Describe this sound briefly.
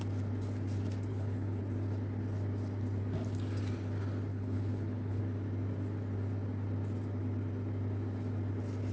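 A steady low hum runs throughout, with faint crinkles and taps now and then as paper is creased by hand.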